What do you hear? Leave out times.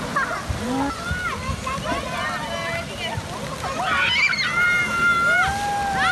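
Children shouting and calling over a steady spray and splash of water in a water playground.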